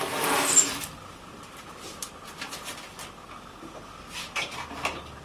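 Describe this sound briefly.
Toiletry bottles, jars and a wooden tray being picked up and set down off wooden bedside tables: scattered clinks and knocks.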